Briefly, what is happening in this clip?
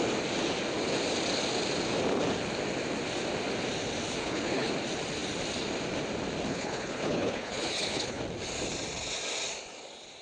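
Skis running downhill over snow: a steady rushing hiss of skis on snow mixed with wind over the microphone.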